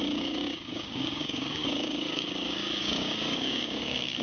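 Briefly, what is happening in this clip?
Enduro motorcycle engine running under load on a dirt course, its pitch rising and falling with the throttle, with frequent short knocks from the bike over rough ground.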